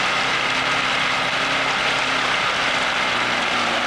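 Outboard motor on a small fishing boat running steadily at trolling speed: a low steady hum under a broad hiss.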